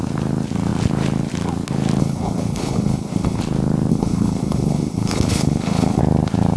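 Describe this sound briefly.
Domestic cat purring steadily as it is stroked, a low continuous rumble, the sign of a content cat enjoying being petted. Faint rustling of the hand on fur and a few sharp clicks along the way.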